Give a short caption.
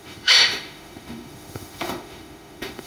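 Indian ringneck parakeets moving about on a wooden tabletop.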